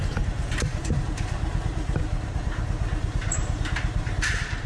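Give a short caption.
Motor scooter engine idling steadily, with a series of sharp metallic clanks and rattles as a metal slatted gate is pushed open.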